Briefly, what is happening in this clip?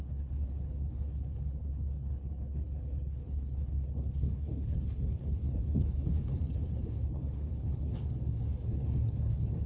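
Steady low rumble of the Bernina Express, a red Rhaetian Railway train, running along the track, heard from inside a passenger carriage.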